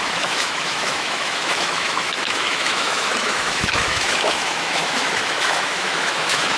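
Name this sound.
creek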